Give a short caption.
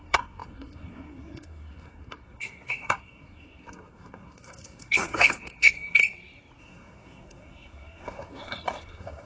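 Hard plastic toy vehicles being handled and set down: scattered clicks and knocks of plastic on plastic, with short high squeaks in small groups.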